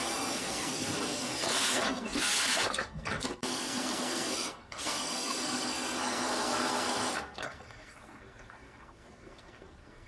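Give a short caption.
Flex shaft drain cleaner, a whipping cable spun by a drill, running inside a drain pipe to break up hardened grease.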